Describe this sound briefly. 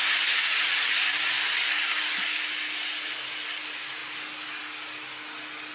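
N-gauge model trains running on plastic viaduct track.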